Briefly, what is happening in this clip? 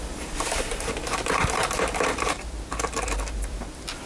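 A precision screwdriver turning out the small screws of a Lenovo laptop's plastic bottom cover: scattered light clicks and ticks, irregular and in short clusters.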